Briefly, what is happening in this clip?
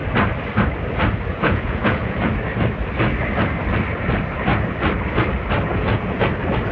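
A train passing.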